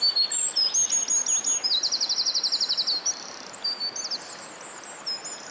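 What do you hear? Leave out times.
Songbirds singing and calling.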